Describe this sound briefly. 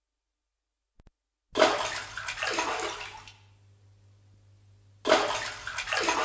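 Three sudden bursts of rushing noise over a faint low hum.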